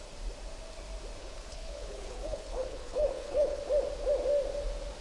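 Several animals calling, some of them distant: many short rising-and-falling hoot-like notes at one pitch, overlapping, over a held note at the same pitch.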